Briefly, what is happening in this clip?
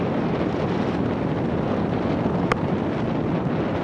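Steady rush of wind over a car-mounted 360 camera's microphone mixed with tyre noise on wet road as the car drives in the rain, with a handful of sharp single ticks scattered through it, raindrops striking the camera.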